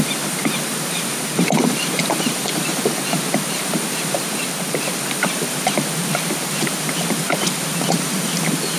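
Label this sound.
kayak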